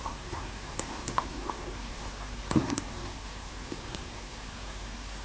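Computer mouse clicking about six times, faintly, two of the clicks in quick pairs, over quiet room hiss.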